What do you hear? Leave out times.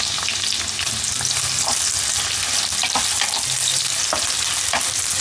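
Sliced onions sizzling and crackling in hot oil in a nonstick wok, stirred with a wooden spatula.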